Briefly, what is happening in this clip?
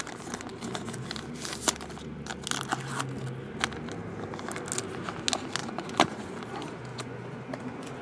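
Clear plastic team bag crinkling and rustling as a hard plastic graded-card slab is slid into it and handled.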